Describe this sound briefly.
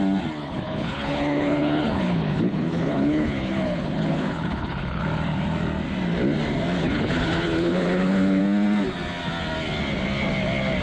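Motocross bike engine heard from on board, its revs climbing and falling again and again as the rider accelerates, shifts and backs off, with a few short lulls when the throttle closes.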